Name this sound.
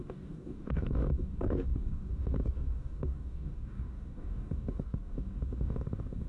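handling noise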